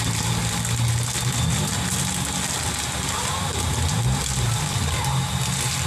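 Coconut milk and brown sugar heating in a nonstick wok on the stove: a steady hiss with faint scattered crackles over a low hum, the mixture coming up towards a simmer.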